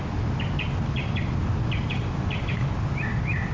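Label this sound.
bird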